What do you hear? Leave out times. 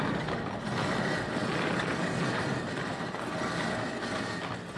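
Corrugated steel roll-up door being raised by its hand chain.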